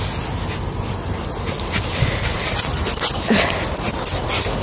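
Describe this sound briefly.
Dogs on leads moving about close to the phone, with rustling and handling noise and scattered clicks.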